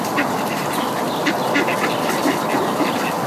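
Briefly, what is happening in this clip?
A flock of mallards feeding frantically on scattered seed: a faint, constant patter of quick bill pecks and taps, with scattered soft quacks among them.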